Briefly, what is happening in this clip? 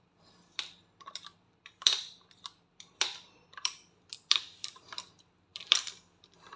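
Plastic stick-lids of an ice-lolly mould being pulled out of the plastic tray one by one and set down: a string of irregular sharp plastic clicks and clacks.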